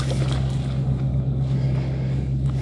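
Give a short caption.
A steady low hum holds at one pitch throughout, over a faint rough background with a few scattered light ticks.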